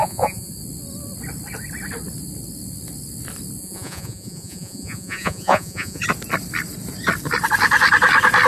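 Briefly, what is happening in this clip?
White domestic geese and ducks calling loudly in several bouts of raspy honks and quacks.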